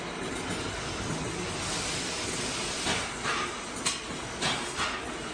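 Metal lathe running, a large metal cylinder turning against a roller tool on the tool post: a steady machine hum and hiss, with a series of short hissing bursts in the second half.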